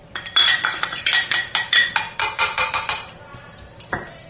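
A spoon clinking and scraping against stainless steel bowls in a quick run of ringing metallic taps as spice is spooned from one small bowl into a larger one. The taps stop about three seconds in, with one more clink near the end.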